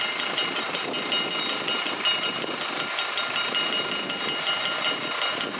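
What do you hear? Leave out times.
Dutch AHOB level-crossing warning bells ringing rapidly, several bells striking out of step.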